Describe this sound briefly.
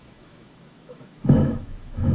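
Wooden stir stick knocking and scraping against the sides of a plastic jar while a two-part mold rubber is mixed by hand, a long run of irregular dull knocks.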